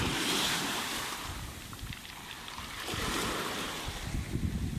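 Small sea waves washing in over a pebble beach and drawing back, louder at first, easing off and swelling again, with some wind rumble on the microphone.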